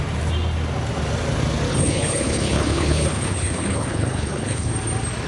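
Road traffic: a motor vehicle's engine rumbling close by, growing louder in the middle and easing off again.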